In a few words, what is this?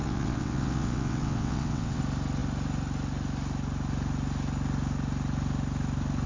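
asphalt paver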